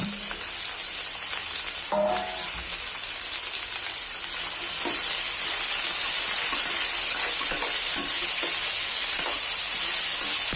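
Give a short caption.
Shredded cabbage and capsicum sizzling in hot oil in a steel pan as a spatula stirs them, scraping and knocking against the pan.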